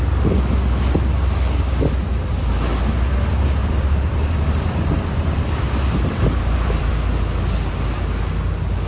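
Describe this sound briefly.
Steady wind buffeting the microphone over the low rumble of boats under way, with water rushing along the hulls.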